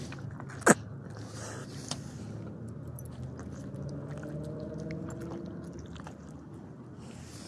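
Small dog eating from a hand, chewing and licking with quick soft mouth clicks. One sharp click about a second in is the loudest sound.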